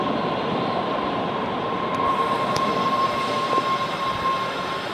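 Subway train running past the platform as it leaves: a steady rumble with a high, steady squeal that stops near the end.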